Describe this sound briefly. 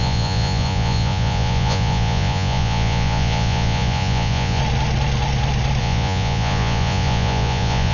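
1978 Mitsubishi Celeste's 1.6-litre four-cylinder engine, breathing through twin Dell'Orto dual-barrel carburettors and an open exhaust with a Remus muffler, idling steadily.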